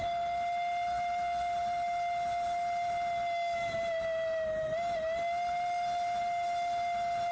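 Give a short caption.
Steam whistle on a Mount Washington Cog Railway steam locomotive, blowing one long unbroken blast on a single pitch.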